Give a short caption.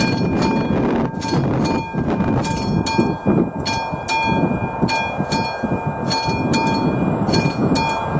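Level-crossing warning signal sounding, a pulsing steady tone with regular clicks.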